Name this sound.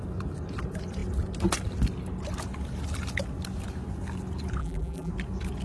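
water splashing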